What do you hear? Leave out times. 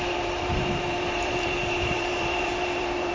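Shinano Railway 115-series electric train giving a loud, steady mechanical whine and hum made of several held tones.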